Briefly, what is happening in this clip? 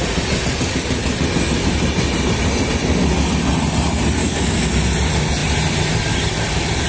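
An electric-hauled Humsafar Express passenger train running past at close range, with the steady noise of its wheels on the track.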